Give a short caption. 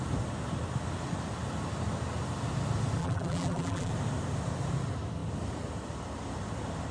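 Semi-truck's diesel engine running with a steady low rumble, heard from inside the cab as the truck creeps forward.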